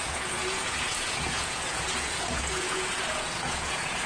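Boiled potatoes and chickpeas frying in oil and a tomato-tamarind masala in a frying pan, a steady sizzle as a spatula stirs and roasts them, with a few faint clicks of the spatula against the pan.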